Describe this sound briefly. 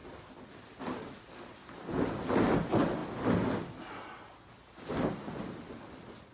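A duvet cover being shaken out and spread over a bed.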